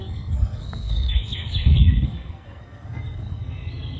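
Small birds chirping, with a quick run of about four descending chirps about one and a half seconds in, over a steady low rumble.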